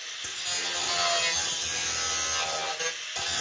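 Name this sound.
angle grinder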